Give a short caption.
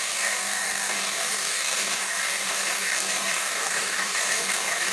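Handheld electric mixer running steadily, its beaters whisking eggs, butter and condensed milk in a stainless steel bowl.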